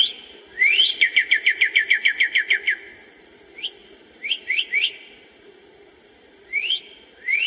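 A songbird singing: clear whistles sliding upward, then a quick run of about a dozen falling notes, then single rising whistles with pauses between.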